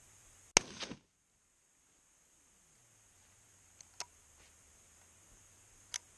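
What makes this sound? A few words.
rifle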